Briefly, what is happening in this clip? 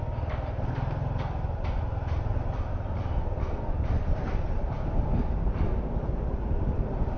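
Honda RS125 Fi underbone motorcycle's single-cylinder four-stroke engine running steadily as it rides slowly, with a few slight rises in pitch along the way.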